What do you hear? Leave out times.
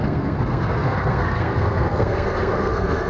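Boeing 767-300ER twin jet engines at takeoff thrust as the airliner rolls, lifts off and climbs away.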